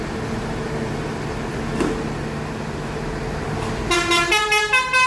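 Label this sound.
bus horn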